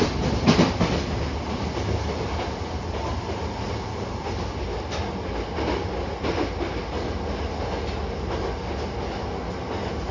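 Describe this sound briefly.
Hankyu commuter train running at speed, heard from inside the passenger car: a steady low rumble of wheels on rails.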